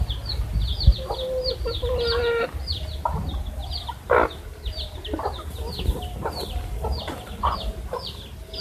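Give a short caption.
Backyard chickens, black Gigante Negro hens and a rooster, clucking now and then while feeding, over a steady run of short, high chirps.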